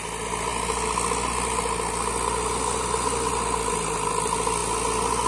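JCB 3DX backhoe loader's diesel engine running steadily while its front loader bucket pushes soil.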